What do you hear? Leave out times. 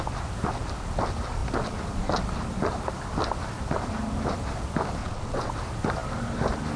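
Footsteps on a paved street at a steady walking pace, with a low steady rumble underneath.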